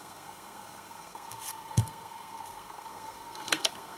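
Handling noise from tweezers and a lithium-ion drill battery pack on a workbench: one knock about two seconds in, then a few light clicks near the end, over a faint steady high hum.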